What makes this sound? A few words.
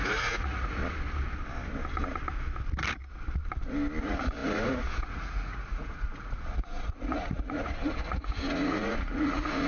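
dirt bike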